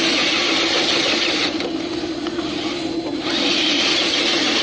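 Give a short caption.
Electric motor and geared drivetrain of an RC rock crawler whining steadily as it climbs a steep dirt slope.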